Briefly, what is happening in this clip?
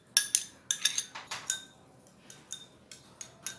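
Metal teaspoon clinking against a small glass bowl while stirring raspberry solution into gelatin.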